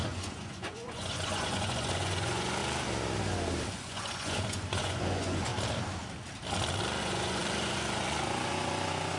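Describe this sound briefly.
Diesel engine of a Ford pickup with an exhaust stack, revved hard under load as the truck tries to drive out of a mud bog, its wheels spinning in the mud. The engine note holds, climbs.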